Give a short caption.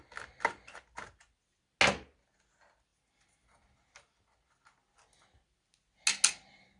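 T20 Torx screwdriver backing screws out of the sheet-metal case of a Volkswagen RCD 220 car radio: long runs of rapid small clicks and ticks as the screws turn.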